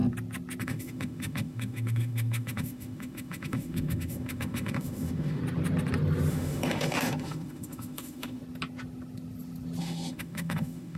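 Caran d'Ache colored pencil scratching faintly on paper in many quick, short strokes, with a slightly louder run of strokes a little past halfway. A faint steady hum sits underneath.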